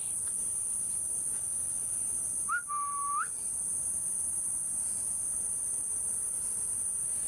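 Insects chirring in a steady, continuous high-pitched drone. About two and a half seconds in comes one short whistle, under a second long, holding one pitch and rising at each end.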